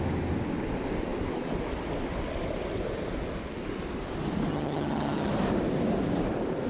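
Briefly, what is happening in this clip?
Sea surf washing and breaking over shoreline rocks, with wind buffeting the microphone.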